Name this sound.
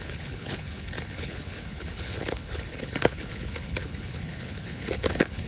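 fish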